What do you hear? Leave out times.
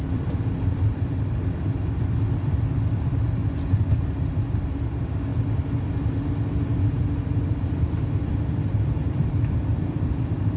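Steady low rumble of a car heard from inside the cabin while driving: engine and road noise.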